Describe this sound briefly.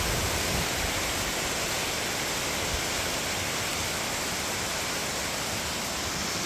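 Creek water rushing steadily over rocks and small cascades.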